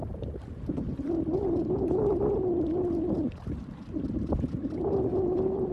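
Small boat's outboard motor running with a steady hum, with a low rush of wind and water beneath it. The hum dips out briefly about three and a half seconds in, then comes back.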